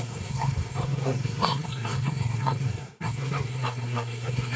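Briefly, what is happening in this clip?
Rottweiler panting close up, with a steady low hum underneath.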